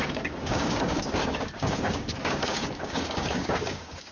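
A rally car crashing: a rapid, irregular run of knocks and crunches that fades toward the end.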